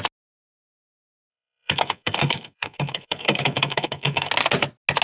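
Computer keyboard typing. A few quick keystrokes at the start, then after a pause of about a second and a half a fast run of keystrokes for about three seconds, and a last short burst near the end.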